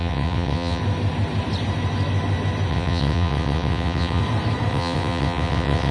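Bangladesh Railway diesel-electric locomotive running with a steady low engine drone and a thin high whine as it rolls slowly into the platform.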